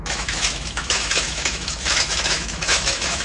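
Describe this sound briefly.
Kitchen prep sounds.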